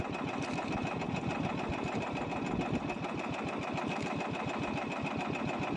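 Small engine of a motorized outrigger fishing boat running steadily under way, with a rapid, even pulse and no change in speed.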